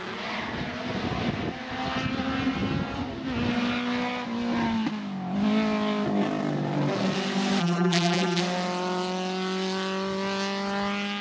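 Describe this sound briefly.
Opel Ascona 2.0E race car's four-cylinder engine revving hard under full-throttle acceleration up a hillclimb.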